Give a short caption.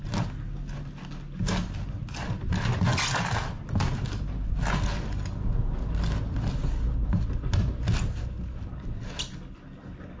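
Hands mixing and kneading wet bread dough in a plastic bowl: irregular squishing, slapping and knocks as the dough is worked.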